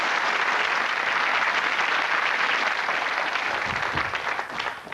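Studio audience applauding, steady and then dying away near the end.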